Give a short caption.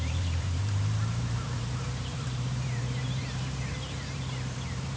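Feral hogs grunting low and continuously at close range, with faint bird chirps.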